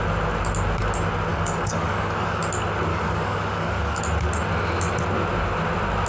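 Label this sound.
computer mouse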